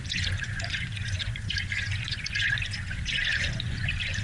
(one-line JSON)
{"title": "Vasaknos, Lithuania, underwater", "date": "2020-11-07 16:45:00", "description": "Hydrophone right at the bridge", "latitude": "55.69", "longitude": "25.79", "altitude": "107", "timezone": "Europe/Vilnius"}